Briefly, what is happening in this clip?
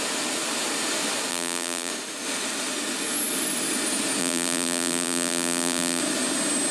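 Model jet turbine running on a test stand: a steady rushing noise with a high whine.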